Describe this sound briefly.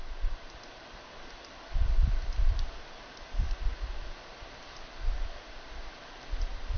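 Computer mouse clicked repeatedly at an irregular pace while selecting items on screen, with low thuds among the clicks.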